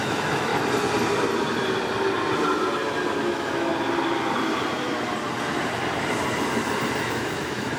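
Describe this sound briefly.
Eight-car JR Kyushu 811 series electric train, two four-car sets coupled, approaching and running past.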